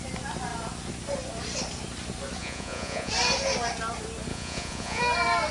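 Indistinct high-pitched voices of people in a room, with two louder outbursts, one about three seconds in and one near the end, over a steady low hum.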